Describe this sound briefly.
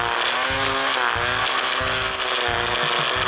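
Ryobi electric string trimmer in edging mode, running and cutting the grass edge along concrete; its motor whine keeps rising and dipping in pitch as the line meets the turf.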